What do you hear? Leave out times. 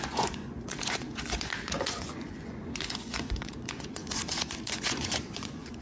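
Cellophane wrapper of a Panini Prizm cello pack of trading cards being torn and crinkled, in irregular crackles with a few louder snaps.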